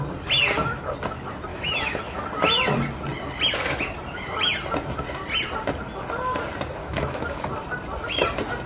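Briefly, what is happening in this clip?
Ducks splashing and flapping on the water.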